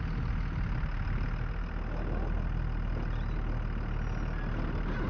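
Pickup plow truck's engine running steadily as the truck drives, with a constant hiss of wind and road noise over the hood.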